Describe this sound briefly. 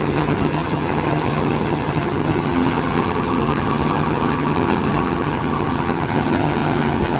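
Corn combine harvester running steadily as it cuts and threshes standing corn.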